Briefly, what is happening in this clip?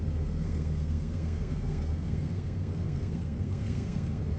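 Ferry's diesel engines running steadily under way: a loud low rumble with the churning of the propeller wash behind the stern.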